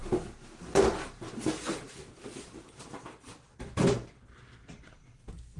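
Handling noise on a desk: a few sharp knocks, the loudest about a second in and another about four seconds in, with small scattered clicks between them and quieter clicks near the end.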